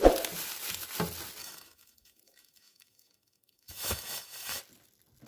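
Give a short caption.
Kitchen handling sounds.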